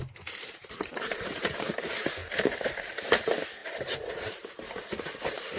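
Crumpled newspaper packing rustling and crinkling as small cardboard boxes are lifted out of a cardboard shipping box, with many light knocks and scrapes of cardboard throughout.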